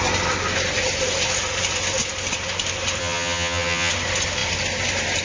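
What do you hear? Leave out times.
Tractor-powered multi-crop thresher running steadily while threshing maize: a constant engine drone with even machine noise over it.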